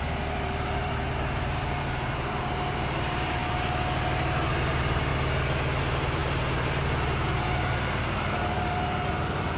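Freightliner M2 rollback tow truck's Cummins diesel engine idling steadily.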